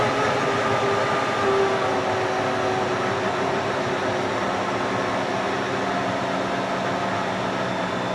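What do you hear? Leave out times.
Three-phase milling machine motor running unloaded with its belts off, fed from single phase through a variable-frequency drive.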